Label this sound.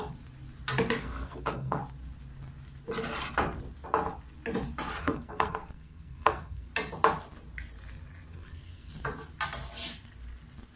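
spatula on wok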